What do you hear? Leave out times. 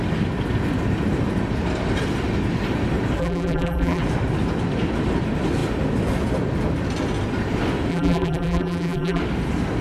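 Freight train of open-top hopper cars rolling steadily past close by: a continuous heavy rumble of wheels on rail, with scattered clicks and knocks as the wheels pass over the track.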